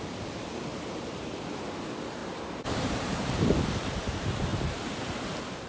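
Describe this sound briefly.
Ocean surf washing steadily onto a sandy beach, with wind on the microphone.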